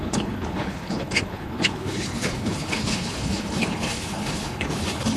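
Chewing and small wet mouth clicks from a man eating a sauce-drenched chicken wing, over a steady low hum inside a car.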